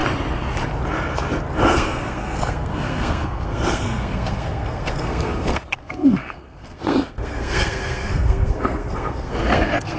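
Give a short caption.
Walking on a gravel path, picked up by a small action camera's built-in microphone: irregular footsteps, crunching and handling noise.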